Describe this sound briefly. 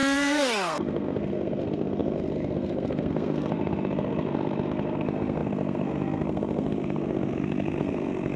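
Chainsaw cutting, its engine revving up and falling back again and again.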